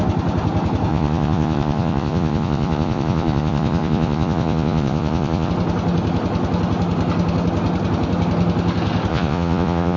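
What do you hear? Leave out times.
Concrete mixer machine's engine running steadily and loudly.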